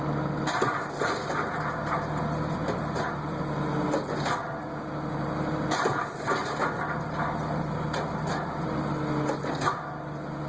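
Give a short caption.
Cotton module builder packing seed cotton: its engine and hydraulics run steadily while the tramper carriage travels and presses the cotton.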